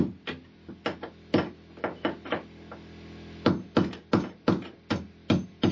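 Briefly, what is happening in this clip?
Hammer blows on a steel punch, driving at a stuck, plugged skin fitting in a wooden boat's hull: a couple of single strikes.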